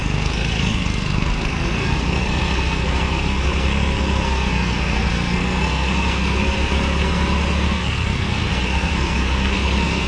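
Small go-kart engine running steadily, its pitch wavering only a little.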